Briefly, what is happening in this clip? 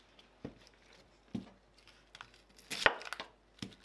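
Onions being trimmed with a knife and their dry skins pulled off, with scattered rustles, tearing and knife taps on a bamboo cutting board.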